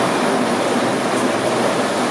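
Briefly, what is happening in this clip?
Steady rain falling, an even rushing hiss that does not let up, with now and then a faint tick of a single drop.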